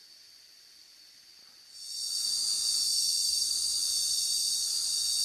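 Cicadas buzzing in a steady, high-pitched drone that swells in loudly about one and a half seconds in, over a faint high insect hum before it.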